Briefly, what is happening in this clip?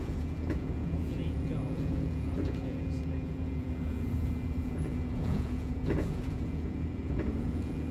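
Alexander Dennis Enviro200 MMC single-deck bus heard from inside the saloon: a steady low engine hum, with a pitched whine that rises and falls several times as the bus speeds up and slows, and occasional knocks and rattles from the body.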